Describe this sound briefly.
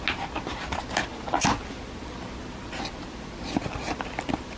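Cardboard phone box handled and opened by hand: card scraping and sliding.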